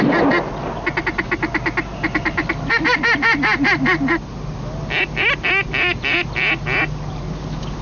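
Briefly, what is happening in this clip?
Hunter's duck call blown in runs of rapid quacks, imitating ducks to lure them in.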